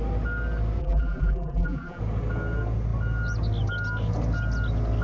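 Volvo wheeled excavator driving, its diesel engine running steadily while its travel alarm beeps repeatedly at an even pace, about three beeps every two seconds.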